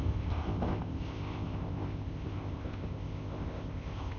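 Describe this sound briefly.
Wooden motorboat under way at a steady speed: the engine's constant low hum under the rush of water along the hull, with irregular slaps of chop against the bow and wind buffeting the microphone.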